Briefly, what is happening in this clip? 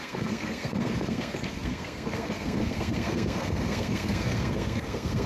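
Wind buffeting the microphone.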